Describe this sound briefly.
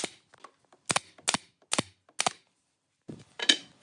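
SOYI pneumatic brad nailer firing brads into a wooden box joint.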